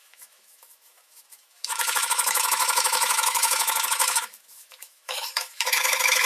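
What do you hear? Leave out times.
Small brass finger plane shaving the carved surface of a violin plate in rapid short strokes.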